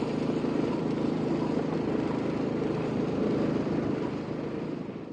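Motor vehicle engine running steadily while under way, over a steady rushing noise. The sound fades out near the end.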